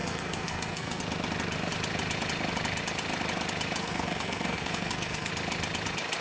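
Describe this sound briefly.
Zenoah G62 62cc single-cylinder two-stroke gasoline model-aircraft engine turning a 23x8 propeller, on its first running-in after a hand start.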